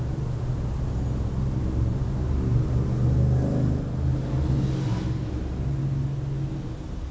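Low engine rumble of a motor vehicle, swelling to a peak about halfway through and then easing off, as of a vehicle passing.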